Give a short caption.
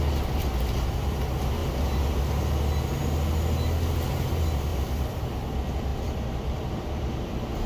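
Scania single-deck bus's diesel engine thrashing under load as heard inside the saloon, a loud low drone that builds and eases in several long spells as the bus pulls away and drives. A few light clicks and rattles sound over it.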